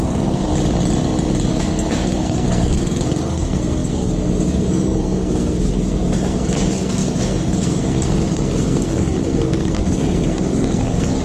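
An engine running steadily at a constant speed, its pitch neither rising nor falling.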